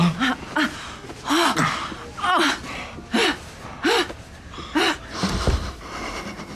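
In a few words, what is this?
woman moaning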